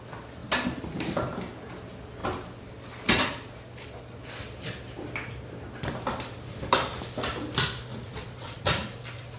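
Alaskan Klee Kai puppies play-wrestling: scuffling on fleece bedding with about ten short, irregular yips and scuffs, loudest around the middle and latter half.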